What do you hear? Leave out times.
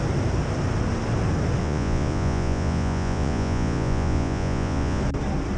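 Underground cave stream rushing and cascading over rocks: a steady, unbroken rush of white water.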